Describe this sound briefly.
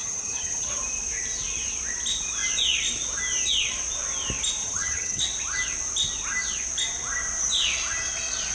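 Outdoor ambience of small birds chirping in rapid runs of short descending notes, over a steady high-pitched drone.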